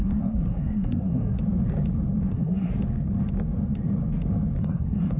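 Bicycle riding over a rough, broken track: a loud, steady low rumble with many sharp rattles and clicks, several a second, as the bike jolts over the uneven surface.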